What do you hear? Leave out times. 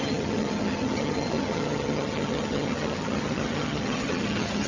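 Steady engine and road noise of a moving vehicle, heard from inside it, with a continuous low drone underneath.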